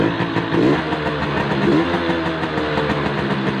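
Suzuki RC two-stroke motorcycle engine running, the throttle blipped so the revs rise and fall three times: right at the start, about a second in and about two seconds in, then settle to a steady run.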